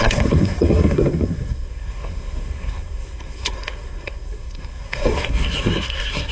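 Abu Garcia Black Max baitcasting reel whirring as a topwater frog is cast from a kayak, over in under two seconds. A single sharp click follows a couple of seconds later, and a faint steady hiss comes in near the end.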